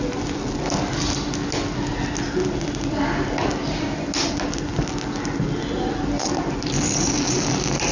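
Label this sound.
boiling milk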